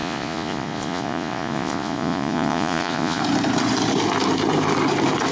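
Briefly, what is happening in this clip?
Jeep Wrangler engine running at a low, steady pace as the Jeep descends an icy slope.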